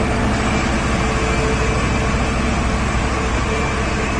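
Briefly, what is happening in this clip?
Steady, loud engine rumble and hiss of a TaxiBot aircraft tractor towing an Airbus airliner across the apron.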